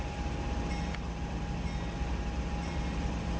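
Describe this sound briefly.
Amtrak GE P42DC diesel locomotive running steadily while standing, a deep, even rumble with a thin steady whine above it.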